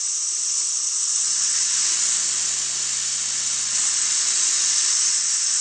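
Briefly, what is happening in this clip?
Four-cylinder oscillating model marine steam engine running on compressed air: a loud hiss of exhausting air over a low beat that climbs in pitch as the engine speeds up and falls again as it slows.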